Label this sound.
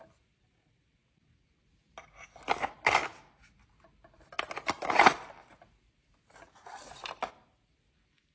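toy fridge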